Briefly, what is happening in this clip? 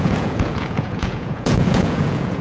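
Night aerial fireworks display.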